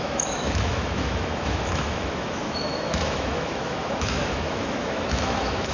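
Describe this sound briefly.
Basketball bouncing on a hardwood court during play, with short high squeaks from shoes and players' voices calling out, all echoing in a large sports hall.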